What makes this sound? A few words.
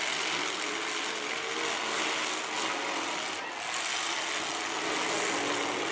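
car engine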